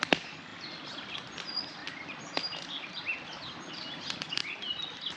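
Songbirds chirping and singing, with sharp pops and crackles from split logs burning in an open fire.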